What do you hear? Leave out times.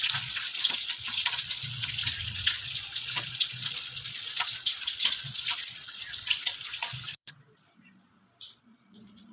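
Fish frying in hot oil.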